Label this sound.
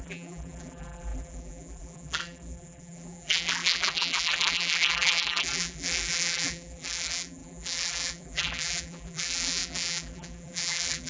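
spray can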